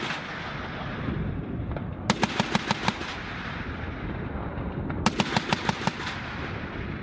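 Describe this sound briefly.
Short bursts of rapid fire from an AH-1Z Viper's M197 20mm three-barrel Gatling cannon.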